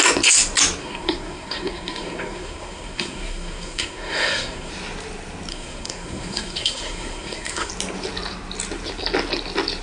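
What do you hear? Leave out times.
Close-miked eating sounds of pounded yam fufu and light soup eaten by hand: wet squelching of fingers in the soft fufu and soup, with chewing and mouth noises.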